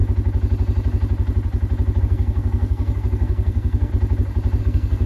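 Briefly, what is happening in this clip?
ATV engine running at a steady, even idle-like rumble with a light clatter, unchanging throughout.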